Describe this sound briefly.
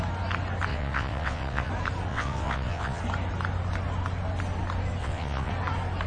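Outdoor crowd ambience: indistinct murmur of people around the ring over a steady low hum.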